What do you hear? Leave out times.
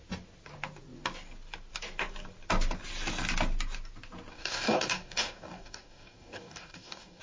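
Small clicks and rustling of electrical wires and a circuit board being handled as the wires are plugged into the board's terminals.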